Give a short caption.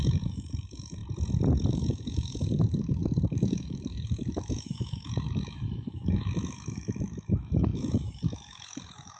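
Tractor engines at work ploughing.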